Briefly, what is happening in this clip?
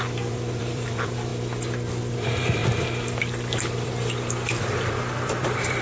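Water dripping and small splashes around a sulcata tortoise in a shallow water bath in a wooden tub, over a steady low hum.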